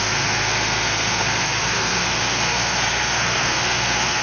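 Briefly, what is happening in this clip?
Diesel engines of Mahindra farm tractors idling steadily.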